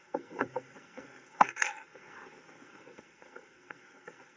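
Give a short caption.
Jet ski engine-to-driveshaft coupler being fitted by hand: short clicks and knocks of the metal coupler halves and rubber insert being pushed and shifted into place. They come in two short clusters.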